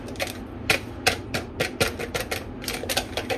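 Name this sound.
kitchen handling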